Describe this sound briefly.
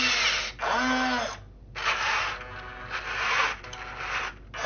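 Electric drive and hydraulic-pump motors of a 1:14 RC wheel loader, with their gearboxes, whining in a string of short runs broken by brief pauses. The whine glides up and down in pitch with the throttle as the loader drives and works its bucket.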